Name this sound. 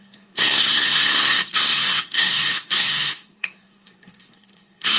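power driver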